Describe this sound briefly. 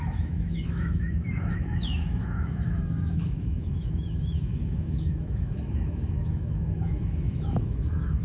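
Outdoor dawn ambience: a steady, pulsing trill of insects such as crickets.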